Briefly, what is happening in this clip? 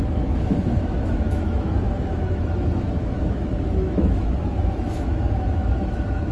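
Toronto subway train heard from inside the car: a steady low rumble of wheels on rails with a faint whine, easing off as the train slows into a station.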